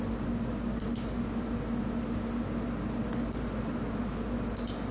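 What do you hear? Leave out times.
A dozen or so scattered, irregular clicks of computer keys being typed on, some in quick pairs, over a steady low hum.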